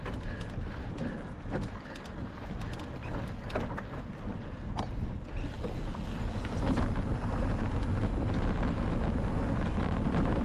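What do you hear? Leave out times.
Wind rushing over the microphone of a cross-country mountain bike's point-of-view camera while riding, over a low rumble with scattered sharp clicks and rattles from the bike on rough ground.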